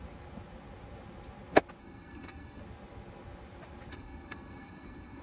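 Handling noise from a resin statue being turned on its base on a desk: a few light clicks and knocks, with one sharp knock about one and a half seconds in, over a steady low room hum.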